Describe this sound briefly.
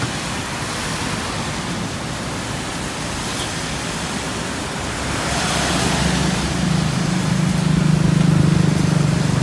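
A motor vehicle passing by.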